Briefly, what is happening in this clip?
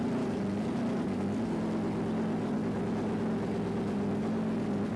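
Porsche 997 GT3 race car's flat-six engine idling during warm-up, the idle wavering slightly up and down.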